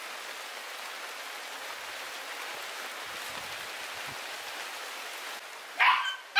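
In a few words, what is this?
dog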